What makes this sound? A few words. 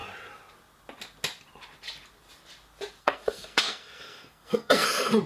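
cough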